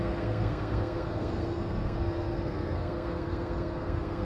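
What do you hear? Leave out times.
Heavy rotator wrecker's diesel engine running with a steady hydraulic whine as its boom winches lift the loaded trailer on cables.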